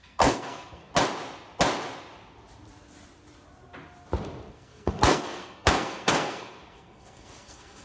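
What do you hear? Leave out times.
Semi-automatic carbine shots during a practical shooting stage.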